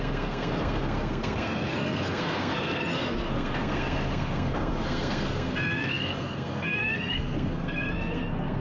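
Electric dirt bike's motor whine rising in short, repeated sweeps, strongest near the end, over steady rolling and wind noise.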